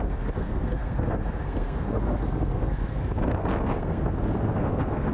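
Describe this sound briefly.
Steady wind rushing over the microphone of a camera on a road bike ridden at about 35–40 km/h.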